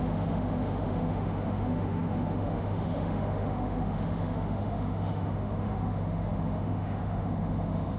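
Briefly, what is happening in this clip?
Class 166 Networker Turbo diesel multiple unit running slowly, a steady diesel engine drone with a low hum beneath. Faint bird chirps sound above it.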